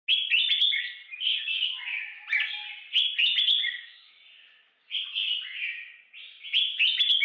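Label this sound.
baby bird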